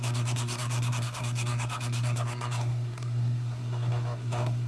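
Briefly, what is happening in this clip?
Bic felt-tip marker scratching quickly back and forth on paper, colouring in, with a couple of brief pauses.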